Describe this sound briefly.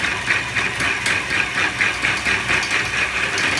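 Hand-cranked bicycle drive and a homemade magnet-arm mechanism spinning: a fast mechanical rattling clatter of chain, sprockets and moving parts. It builds up.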